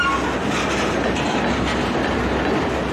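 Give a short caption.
Freight train cars rolling past close by on jointed track, a loud steady rumble and clack of wheels on rail.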